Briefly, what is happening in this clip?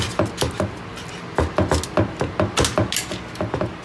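Aluminium foil crinkling and crackling in irregular bursts as hands handle and rub marinated steaks lying on it.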